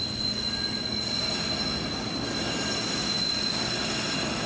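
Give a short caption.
SEPTA subway train coming through the tunnel into the station.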